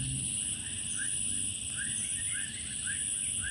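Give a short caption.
Outdoor ambience by a creek: birds chirping in quick runs of short repeated chirps over a steady, faint, high-pitched insect drone.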